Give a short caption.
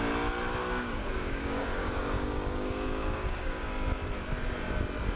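Harley-Davidson Pan America 1250's Revolution Max V-twin engine accelerating hard.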